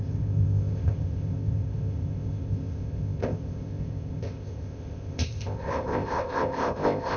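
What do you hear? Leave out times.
Steel hand file rasping on a maple ukulele neck blank in quick, repeated strokes, hogging out the rough shape of the neck.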